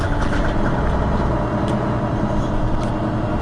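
Mercedes-Benz Citaro city bus engine idling steadily while the bus stands stationary.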